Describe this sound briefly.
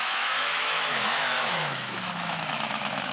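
Mega mud truck engines running and revving as the trucks drive, the pitch repeatedly swelling and falling with the throttle.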